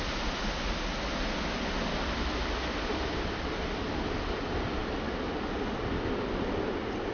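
Four turbofan engines of a Boeing C-17 Globemaster III on landing approach: a loud, steady rushing jet noise. The high hiss slowly thins out in the second half as the aircraft moves away.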